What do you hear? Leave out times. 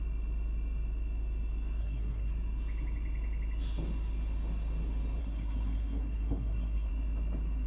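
Randen (Keifuku Electric Railroad) railcar running along the Kitano Line, heard from inside at the front: a steady low rumble with a constant high whine.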